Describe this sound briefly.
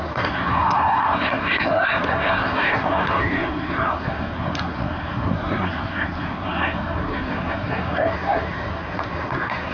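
Voices calling out across a baseball field in several bursts. A few sharp pops of a baseball smacking into a leather glove come through.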